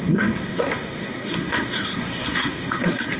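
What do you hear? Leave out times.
A handful of small sharp clicks and taps as board-mounted RCA jacks are pressed into a circuit board and snap into place.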